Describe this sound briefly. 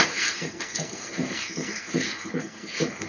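Large tailor's shears cutting through folded dress fabric.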